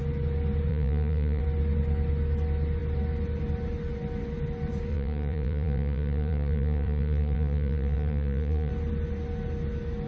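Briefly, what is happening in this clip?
Jet airliner cabin noise while taxiing to the stand: engines at idle, giving a steady low rumble with a constant hum. A fainter higher tone pulses evenly on and off over it.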